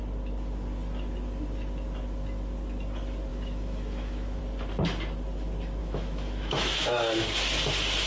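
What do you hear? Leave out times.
Steady low electrical hum in a kitchen, broken by a few sharp clicks and knocks of dishes or cupboard.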